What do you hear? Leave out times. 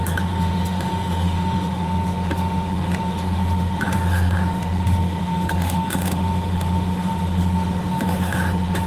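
A metal turner and spoon clink and tap now and then against a metal cooking pot of chicken in coconut milk. A steady low hum with a faint high tone runs underneath.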